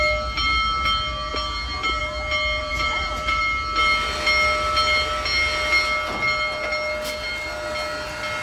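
Union Pacific Big Boy No. 4014 steam locomotive rolling slowly past: a low rumble from the engine and wheels, under steady ringing tones, likely the locomotive's bell ringing as it moves. The rumble eases about two thirds of the way through.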